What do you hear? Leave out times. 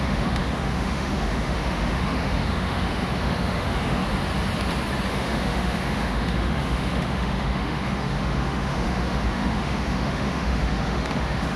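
Steady road noise heard from inside a moving car's cabin: tyre roar and engine hum at cruising speed in a road tunnel.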